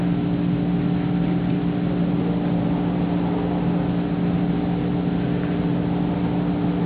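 Steady background hum and hiss, with a couple of faint, brief sounds over it.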